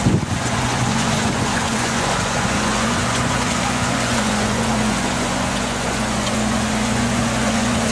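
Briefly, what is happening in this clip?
Suzuki Samurai JX's four-cylinder engine running under load as the 4x4 crawls through mud and a shallow stream.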